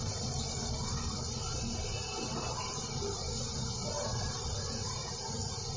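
Gulgula batter balls deep-frying in a kadai of hot oil, the oil sizzling and bubbling faintly and steadily.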